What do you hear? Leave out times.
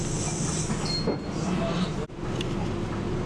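Inside a Scania K280UB city bus on the move: its 9.3-litre five-cylinder Scania DC9 diesel and ZF EcoLife automatic gearbox running with a steady drone.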